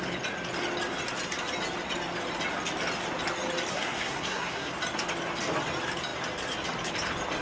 Zürich, Mythenquai, Schweiz - Bootshafen
Segelmasten im Wind. Kleines Flugzeug.